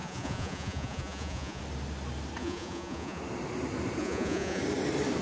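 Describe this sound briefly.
Road traffic at a busy intersection: the engines of passing cars, motorcycles and a bus running steadily over tyre noise.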